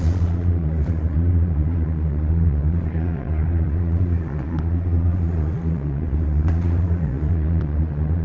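Otis rope-hoisted scenic elevator car travelling upward, heard from inside the car as a steady low hum and rumble with a few faint ticks.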